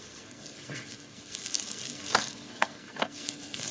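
Handling noise: several light clicks and knocks as a toy's plastic blister-pack card is fetched and set down on a bed, over a faint steady hum.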